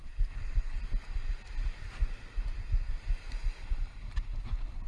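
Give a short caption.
Wind buffeting the camera microphone in irregular low gusts, over small surf washing up onto a sandy beach.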